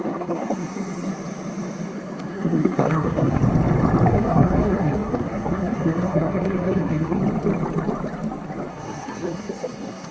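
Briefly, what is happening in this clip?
Scuba diver's breathing through a regulator, heard through the camera's underwater housing.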